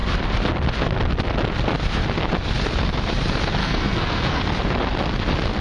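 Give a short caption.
Steady wind buffeting the microphone on a moving ferry's deck, over the rush of sea churned white along the hull: a loud, even, unbroken noise.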